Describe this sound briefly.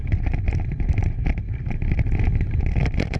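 Wind rumbling on the microphone over the rattle and crunch of a bicycle rolling fast along a track while pulled by dogs, with many small knocks and bumps.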